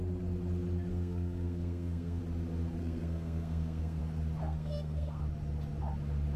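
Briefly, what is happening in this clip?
A small twin-engined propeller plane passes overhead.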